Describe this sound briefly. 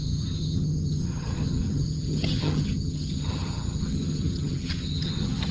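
Woodland insects droning in a steady high tone, with a few short high chirps and scattered faint clicks and crackles over a low rumble.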